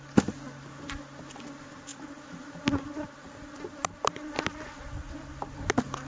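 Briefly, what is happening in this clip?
Honeybees buzzing around an open hive in a steady low hum, with scattered sharp knocks and clicks of hard hive parts being handled.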